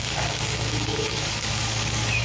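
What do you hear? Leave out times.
Sliced false morel mushrooms sizzling in olive oil in a skillet on a small gas camp stove.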